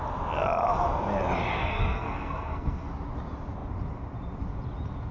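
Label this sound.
vehicle engine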